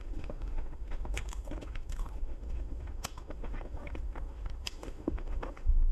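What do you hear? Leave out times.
Mouth sounds of a person biting and chewing spicy braised chicken feet: a dense, continuous run of small clicks and crackles as the skin is eaten off the bones.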